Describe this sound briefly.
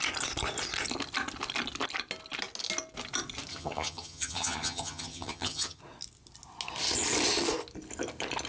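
Close-miked eating sounds: chewing soupy tteokbokki rice cakes, with wet mouth clicks and several longer slurps of broth from a spoon.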